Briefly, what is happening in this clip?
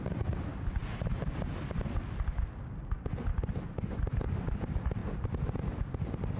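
Aerial fireworks display: a rapid, continuous barrage of shell bursts with crackling.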